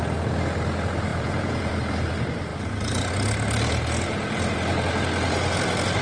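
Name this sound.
tractor engine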